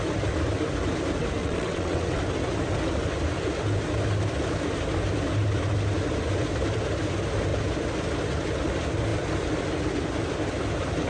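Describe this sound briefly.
Tubewell water gushing steadily from a wide outlet pipe into a concrete tank, a constant rushing splash, with a low engine-like hum underneath.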